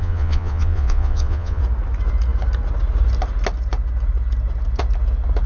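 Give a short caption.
Close-up chewing of raw bitter melon: scattered crunches and mouth clicks. Under it runs a steady low rumble, the loudest thing throughout.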